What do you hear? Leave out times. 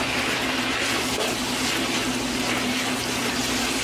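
Sliced peppers, broccoli and onions sizzling in a large aluminium pot as a wooden spatula stirs them.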